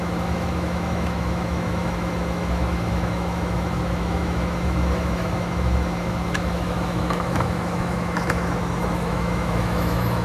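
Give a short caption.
Steady low hum with an even rushing noise, typical of fan-driven repair bench equipment running.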